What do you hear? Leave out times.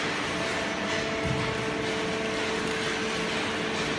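Hydraulic horizontal cardboard baler and its feed conveyor running: a steady machine hum with several held tones over a constant mechanical noise.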